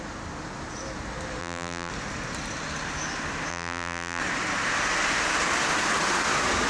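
A road vehicle passing by: traffic noise that swells to its loudest about five and a half seconds in, then fades away.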